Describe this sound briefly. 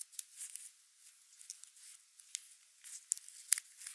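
Light rustling and handling noise with several sharp clicks as gloved hands unwind a coiled USB-C to Lightning charging cable.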